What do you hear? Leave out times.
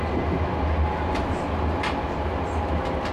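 Light-rail tram running along the line, heard on board: a steady rumble of wheels on rail with scattered clicks and knocks.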